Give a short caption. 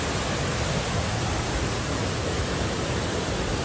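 Waterfall pouring, a steady and unbroken rushing of falling water.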